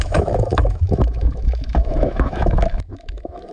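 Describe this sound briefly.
Water moving and gurgling, heard underwater.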